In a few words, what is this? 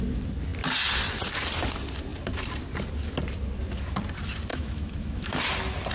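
hand saw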